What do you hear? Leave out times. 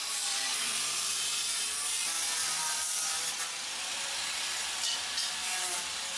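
Electric angle grinder cutting through a slotted steel shelving upright: a steady, high-pitched grinding whose motor pitch sags under load and recovers.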